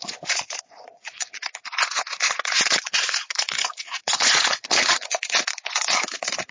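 Foil baseball card pack wrapper and card stock being handled: a dense run of crinkling, rustling and clicking, sparse at first and busiest from about one and a half seconds in.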